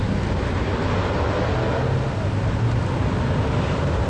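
Steady traffic noise on a busy street, with the low, even rumble of vehicle engines.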